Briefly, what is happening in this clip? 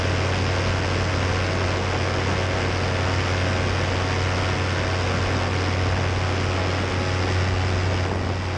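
Paramotor engine and propeller droning steadily in flight, a low hum with many even tones over a rushing hiss.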